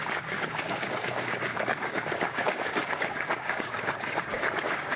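Water splashing and sloshing continuously as a hand churns and scrubs a toy truck in a tub of muddy water.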